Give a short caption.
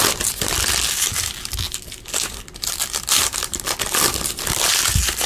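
Foil wrappers of Optic basketball card packs being torn open and crinkled by hand, in an irregular run of crackles and rips that comes and goes.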